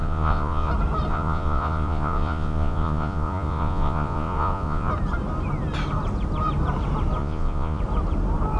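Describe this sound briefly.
A flock of geese honking continuously, many calls overlapping at an even level, over a low steady rumble.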